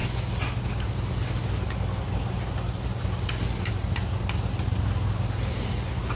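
A dog chewing and tugging at a thick rope swing: faint scattered clicks and rustles, a few sharper ones around three and a half seconds in, over a low steady hum.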